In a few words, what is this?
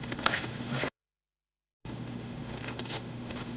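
trading cards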